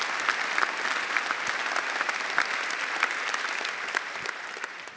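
A large audience applauding, many hands clapping together, easing off slightly near the end.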